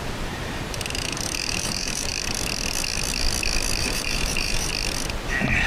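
Fishing reel's drag buzzing for about four seconds as a running blue shark pulls line off the reel, over wind and sea noise.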